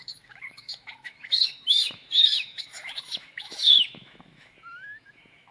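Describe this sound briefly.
Infant macaque screaming in a string of shrill, squealing cries.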